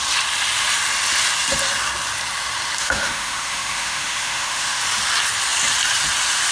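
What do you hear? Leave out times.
Chunks of meat frying and sizzling in a nonstick pan while a slotted spatula stirs them. The spatula knocks sharply against the pan a few times.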